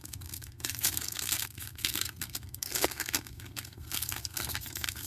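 A foil trading-card pack being crinkled and torn open by hand, with a dense crackle of foil wrapper throughout; the pack is hard to open.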